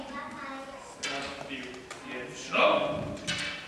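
Indistinct voices speaking in a large, echoing hall, with a few short knocks.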